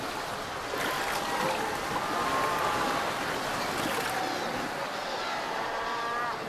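Surf breaking and washing over rocks in a steady rush, with faint drawn-out, wavering calls from the Cape fur seal colony mixed in.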